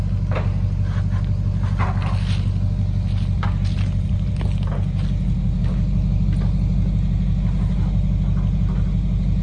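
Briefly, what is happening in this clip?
Pickup truck engine idling steadily, a constant low hum, with a few scattered knocks over it.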